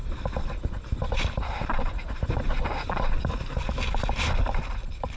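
Paddling a plastic sit-on-top kayak in shallow water: irregular hollow knocks and clicks, several a second, of the paddle and hull, with short splashes of the blade.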